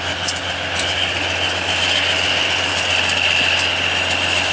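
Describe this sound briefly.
Two GE diesel-electric locomotives, narrow-gauge and working together, running as they move slowly past. There is a steady low engine hum under a steady high whine, with scattered light clicks.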